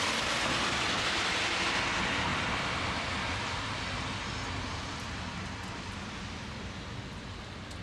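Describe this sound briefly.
A vehicle passing on a wet road.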